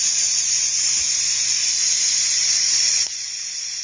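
High-voltage corona discharge from a homemade ion generator's sharp crown electrode, fed by a 40,000-volt supply, making a steady hiss over a low hum. It gets quieter about three seconds in.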